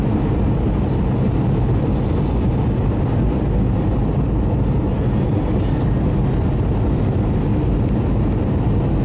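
Steady low rumble inside the cabin of an Airbus A320 in flight on its descent: engine and airflow noise heard from a window seat.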